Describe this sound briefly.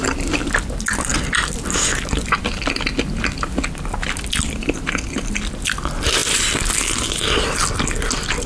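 Bites into the crisp breading of BBQ Golden Olive fried chicken and chews.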